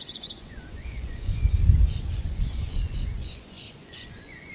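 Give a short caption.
Scattered bird chirps over a steady high-pitched tone, with two low rumbles.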